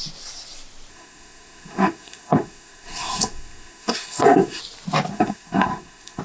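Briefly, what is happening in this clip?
A cotton ball wet with gun blue rubbing over a steel lock plate, blackening the bare metal, in two spells of steady scrubbing.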